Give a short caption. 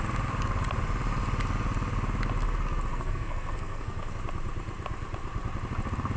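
Motorcycle engine running steadily under way on an uphill road.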